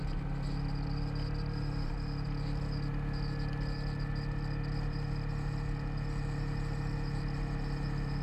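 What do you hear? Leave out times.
Motorcycle engine running at cruising speed on the highway, its note steady.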